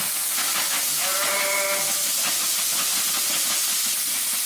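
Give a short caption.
Asian vegetable mix tipped into a hot pan with chicken, sizzling and hissing steadily as it fries.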